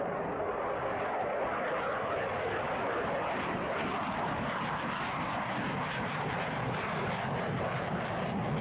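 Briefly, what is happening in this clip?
Loud, continuous jet noise from an F-4EJ Kai Phantom II's twin J79 turbojets as it flies a display pass.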